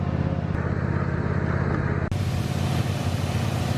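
A John Deere GT235 lawn tractor engine running with a steady pulsing beat. About two seconds in it cuts to a pressure washer blasting water onto a sprayer tank: a loud hiss of spray over the steady hum of its motor.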